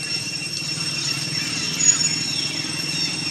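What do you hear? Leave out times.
Outdoor ambience: a steady high-pitched insect drone over a low rumble.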